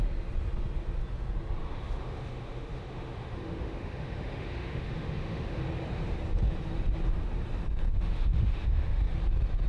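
Jet engines of a taxiing Boeing 787 Dreamliner, a steady rumble with a faint steady tone in it, mixed with heavy wind buffeting on the microphone. It grows louder over the last few seconds.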